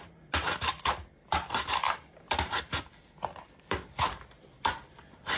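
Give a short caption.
Chopping on a board.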